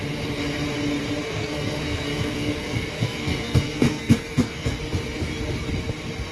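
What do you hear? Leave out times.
A train running past on the line: a steady mechanical hum.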